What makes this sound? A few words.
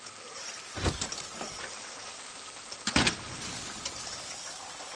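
frying pan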